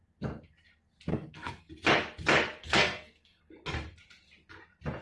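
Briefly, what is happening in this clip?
Kitchen knife chopping apple into chunks, the blade knocking down on the cutting surface in about a dozen irregular chops.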